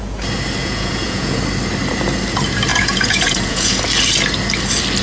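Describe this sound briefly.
Stainless-steel pots and a colander clinking.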